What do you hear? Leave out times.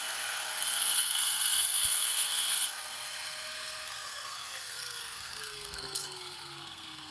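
Handheld electric angle grinder run in two loud bursts against stone-look tile cladding.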